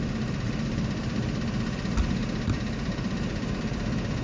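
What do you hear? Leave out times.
Pickup truck engine idling steadily.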